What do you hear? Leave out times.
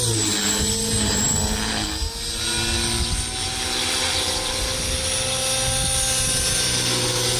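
HK450 Pro electric 450-size RC helicopter in flight, its motor and rotor whine swooping up and down in pitch again and again as it manoeuvres. Wind buffets the microphone.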